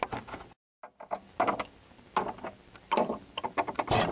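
Handling noise from plastic toy figures and the camera being moved by hand: five sharp knocks and clicks spaced under a second apart, with light rustling between them and a brief dropout to silence just under a second in.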